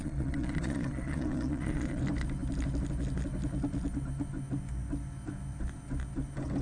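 3D printer printing: its stepper motors run with a steady hum and a busy stream of irregular clicks and rattles as the print head moves.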